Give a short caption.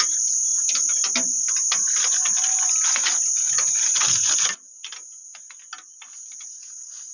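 Insects chirring in a steady, high-pitched drone.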